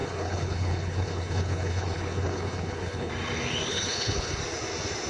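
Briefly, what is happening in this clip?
Hitachi 350 crawler excavator's diesel engine running steadily with a low hum while the bucket digs into sand.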